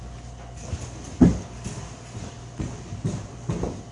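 A handful of irregular, hollow knocks and thuds, the loudest about one and a half seconds in, over a low steady room hum.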